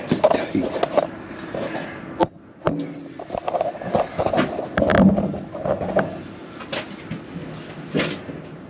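Indistinct talk with handling clatter, and two sharp knocks about two and a half seconds in.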